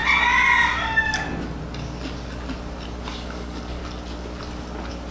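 A rooster crowing once, a single call of about a second and a half, followed by a faint steady hum.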